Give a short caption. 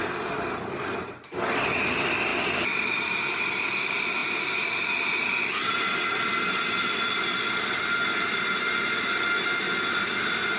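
Electric blender puréeing chunks of raw red kuri squash with a little water.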